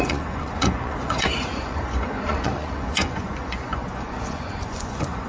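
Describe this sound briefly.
A few sharp metallic clicks of a spanner working on a seized brake pipe union nut at the rear brake caliper, over a steady low rumble. The nut will not turn; the whole corroded brake pipe twists with it.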